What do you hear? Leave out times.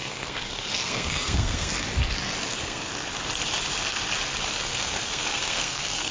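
Salmon fillets sizzling on a hot ridged grill pan, a steady hiss that swells and eases a little, with a few short clicks and knocks as metal tongs move and turn the fillets on the pan.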